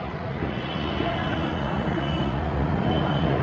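Steady vehicle traffic noise, slowly growing louder.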